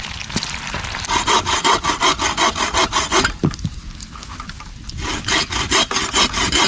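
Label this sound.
hand saw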